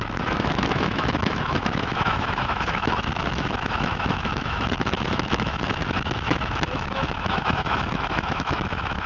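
Steady rushing noise from the storm-chase car and the wind, with a fine crackle throughout.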